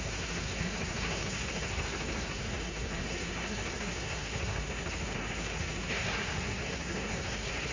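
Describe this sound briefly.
Electric-motor-driven piston air compressor with a multi-cylinder pump, running steadily with a rapid, even pulsing.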